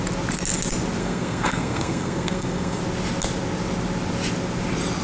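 A few faint, sharp metallic clicks from a 2 mm Allen wrench and small M3 button head screws being worked while the mounting plate is fastened to a small electric motor, over a low steady hum.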